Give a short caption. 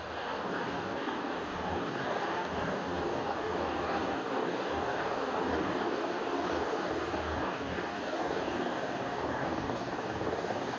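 Rotorcraft running steadily close by over a carrier flight deck.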